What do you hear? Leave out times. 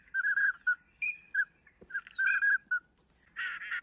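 Ducks calling: short nasal calls, single or in quick runs of two to four.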